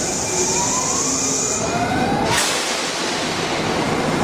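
New York City Subway train rolling slowly into the station with a steady rumble. High, whining tones glide upward in pitch, and a high hiss stops just under two seconds in. A sudden sharp burst comes about halfway through.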